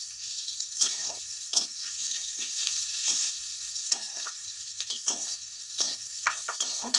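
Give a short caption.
Chopped onions frying in hot oil in a kadai: a steady sizzle, with frequent scrapes and taps as a metal spatula stirs them against the pan.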